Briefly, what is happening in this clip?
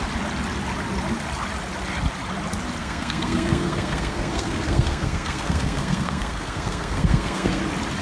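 Shallow creek running over a stony bed: a steady rushing babble of water.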